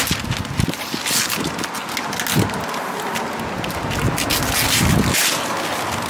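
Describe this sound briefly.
Irregular clicks, knocks and short rustling scrapes of hand work on the headlight mounting, as the assembly and its bolts are put back.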